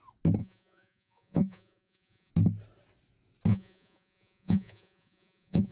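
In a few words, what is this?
chopping blows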